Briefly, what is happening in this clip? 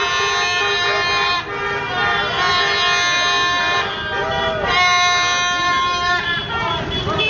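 Horns blaring in several long, held blasts in a street celebration, over a crowd of voices shouting and a constant noise of traffic.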